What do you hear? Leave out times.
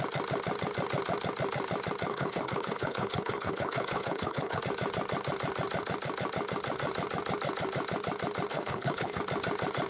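Old Yanmar single-cylinder stationary diesel engine firing up.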